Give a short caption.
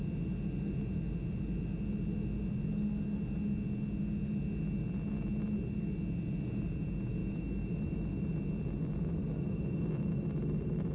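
Boeing 737-200's Pratt & Whitney JT8D turbofan engines heard from inside the cabin at low power while the jet taxis onto the runway.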